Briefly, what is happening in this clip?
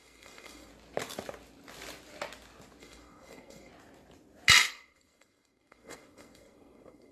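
Plastic clicks and rattles from a toy coin-operated capsule machine being handled.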